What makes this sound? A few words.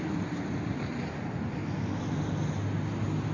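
traffic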